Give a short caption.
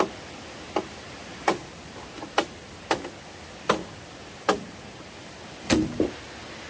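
Machete chopping at a felled bamboo pole.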